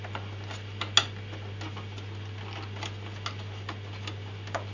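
Scattered small clicks and taps of cables and plastic connectors being handled and pushed into place inside an open PC case, the sharpest about a second in.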